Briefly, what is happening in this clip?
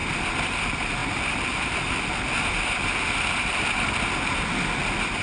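Motorcycle cruising steadily at road speed: a constant rush of wind over the bike-mounted microphone mixed with engine and road noise.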